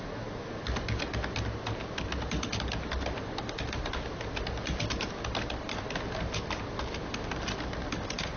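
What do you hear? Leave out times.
Typing on a computer keyboard.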